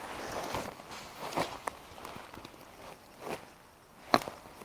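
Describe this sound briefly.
Tent fabric rustling and being handled while a tunnel tent is pitched, with steps in the grass and sharp clicks.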